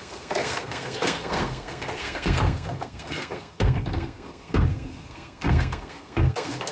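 Knocks and clunks of a Vokera Vision Plus 35C combi boiler being hung on its wall bracket: about five louder thumps roughly a second apart, with smaller clicks between them.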